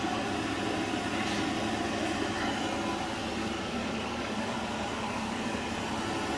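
Steady, loud rush of air from an electric blower running without change, with a faint hum under it.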